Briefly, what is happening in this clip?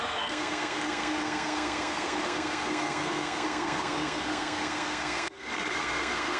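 Creality Ender 3 FDM 3D printers running a PLA print: cooling fans whirring steadily while the stepper motors whine and warble as the print head moves.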